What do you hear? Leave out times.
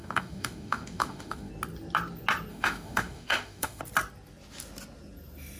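Knife cutting shallots and garlic on a wooden cutting board.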